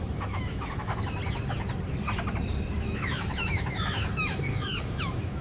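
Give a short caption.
A flock of babblers chattering as they feed.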